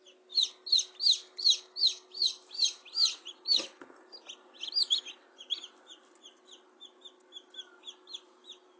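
Newly hatched chicks peeping: a run of loud, high peeps, about two or three a second, then softer, shorter peeps, over a steady low hum. A single soft knock about three seconds in.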